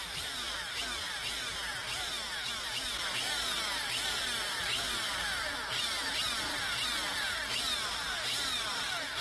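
Rotary tool (リューター) with a flatter-faced bit grinding the aluminium intake port of a Suzuki K6A cylinder head, smoothing the port walls after rougher cutting. A loud, steady high-pitched grind whose pitch keeps dipping, winding down and stopping near the end.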